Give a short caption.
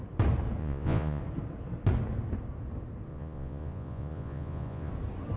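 Aerial firework shells bursting overhead.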